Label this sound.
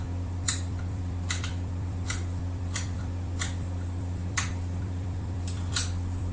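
clicks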